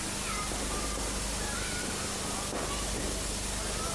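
Arena background of spectators calling out in short, scattered shouts over a steady hum, with one sharp smack near the end, a punch landing during the amateur boxing bout.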